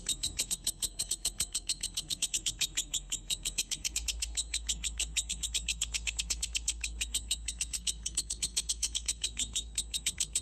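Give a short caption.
Lovebird singing a long 'ngekek': a fast, even chattering trill of high-pitched notes that runs on without a break. A low steady hum sits underneath.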